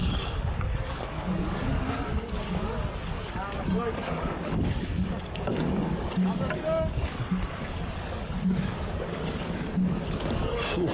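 A dragon-boat crew paddling at racing pace: paddles splashing and water rushing along the hull, with a rhythmic low beat a little faster than once half a second in time with the strokes. Wind buffets the microphone, and there are brief shouts from the crew.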